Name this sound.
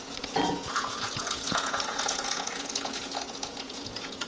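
pouring water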